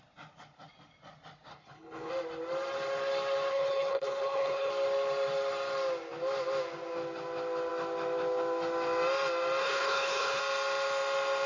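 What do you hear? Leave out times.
Steam locomotive chuffing.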